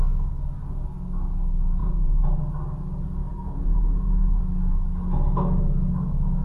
Utena, Lithuania, handrail
LOM geophone on the handrails of passengers' bridge. an old woman is feedings birds. some crows walks on the handrails